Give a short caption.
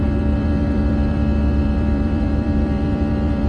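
Airbus A320 jet engines and airflow heard inside the passenger cabin in flight: a loud, steady drone with a low rumble and several steady tones.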